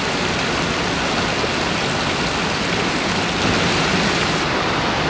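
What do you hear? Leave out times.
Waterfall cascades pouring over tiered limestone shelves into pools.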